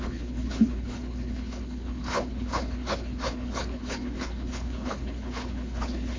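Slicker brush raking through a dog's curly coat in short repeated strokes, about three a second, brushing the head hair out before trimming. A steady low hum runs underneath.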